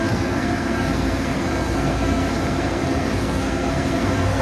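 Steady machine hum with several fixed tones: the workshop's background room tone, with no distinct tool sounds standing out.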